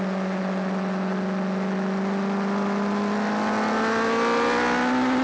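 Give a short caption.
Classic racing motorcycle engine running at high revs under way, heard from on the bike with wind rush.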